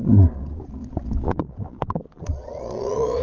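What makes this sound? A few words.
sea scooter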